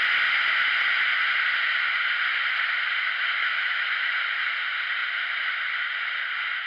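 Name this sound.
wind noise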